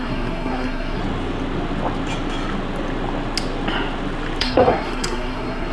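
Sipping a drink through a straw, with small wet sucking and swallowing sounds over a steady background hiss, and one sharper knock a little before four and a half seconds in as the glass is moved.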